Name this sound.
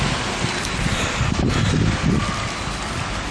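wind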